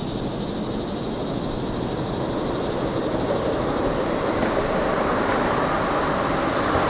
Melnice, Croatia - Sunday Melnice
AKG C414XLS - Blumlein